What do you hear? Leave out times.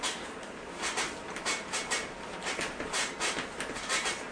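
Bread dough being kneaded by hand on a stainless steel counter.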